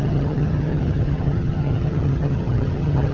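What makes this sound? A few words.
traffic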